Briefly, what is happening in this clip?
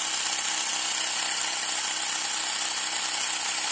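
Xiaomi Mi Portable Electric Air Compressor running steadily as it inflates a motorcycle tyre.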